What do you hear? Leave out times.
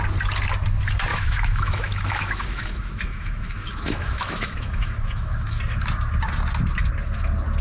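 Water splashing and dripping in a metal pot as hands wash cucumbers and peppers in it, in short irregular splashes.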